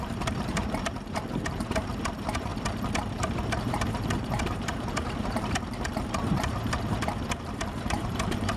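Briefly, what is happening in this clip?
Vintage stationary engine running steadily with an even, rapid mechanical beat.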